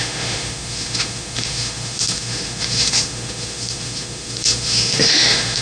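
Slime stretched and pulled between the hands, making faint sticky crackles and small pops, with one sharper snap about four and a half seconds in.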